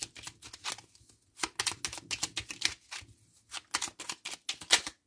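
A deck of oracle cards shuffled by hand: a rapid, irregular patter of sharp card clicks that stops abruptly shortly before the end.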